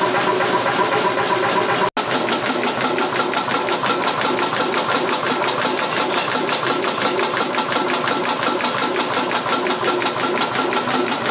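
Large stationary hot-bulb (semi-diesel) engines running at a steady speed, each giving an even, fast knocking beat of firing strokes. The sound cuts to a second engine about two seconds in.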